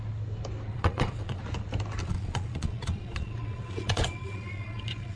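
Light clicks and taps of a small metal screwdriver and its bit being handled, with a sharper click about half a second in and another about three and a half seconds in that rings briefly, over a steady low hum.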